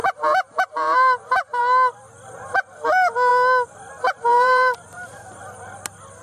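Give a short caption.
A flock of Canada geese honking.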